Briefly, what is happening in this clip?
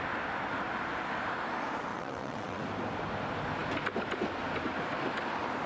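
Konstal 105N-type tram running toward and past on its track.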